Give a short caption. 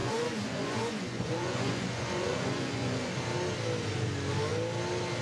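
The 1996 Alfa Romeo 155 V6 Ti DTM's 2.5 L V6 racing engine.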